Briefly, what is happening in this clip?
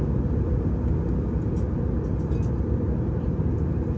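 Steady, loud low rumble of an Airbus A321neo's engines and airflow heard inside the passenger cabin.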